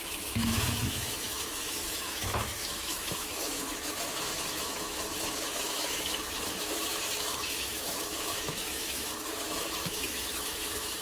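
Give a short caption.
Kitchen faucet running steadily, water splashing onto a pile of live blue crabs in a stainless sink. A few knocks break through.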